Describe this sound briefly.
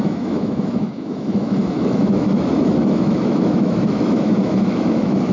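Container freight train passing at speed. A steady whine as it approaches.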